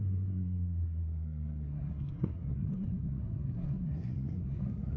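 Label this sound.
car engine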